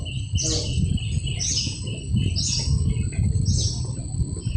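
A bird calling again and again, about once a second, each call short with a falling pitch. Under it are a steady high-pitched whine and a low rumble.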